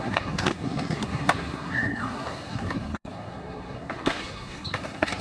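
Skateboard wheels rolling on concrete with a steady rumble, broken by several sharp clicks and knocks of the board as skaters ride up to and onto a concrete ledge.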